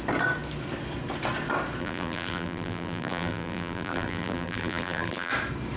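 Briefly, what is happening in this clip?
Firewood being handled in a wood-fired oven's brick firebox: irregular clattering knocks of wood and metal, with the fire crackling underneath.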